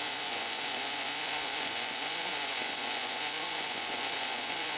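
Arc of a Cebora Pocket Pulse MIG (wire-feed) welder burning steadily while a bead is laid at raised current, a continuous even hiss.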